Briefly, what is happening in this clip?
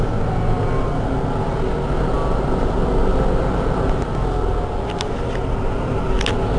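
Mercedes-Benz Citaro G articulated bus's diesel engine idling at standstill: a steady low running sound that swells a little now and then, with a few short sharp clicks.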